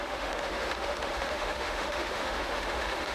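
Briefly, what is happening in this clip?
Steady rain hiss mixed with the constant low rumble of a 2M62U two-stroke diesel locomotive hauling a train of empty gondola cars.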